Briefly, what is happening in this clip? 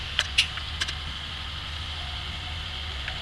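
John Deere tractor's diesel engine running steadily under working load, a constant low drone with a high whine over it, and a scattering of sharp clicks.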